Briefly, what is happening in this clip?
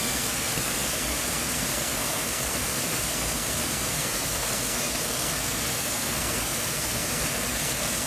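Small waterfall pouring steadily in several streams over a rock ledge and splashing into a shallow pool, an even rushing of water.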